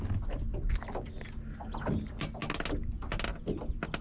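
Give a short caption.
Many irregular sharp knocks and clicks of handling aboard a small fishing boat, over a low rumble.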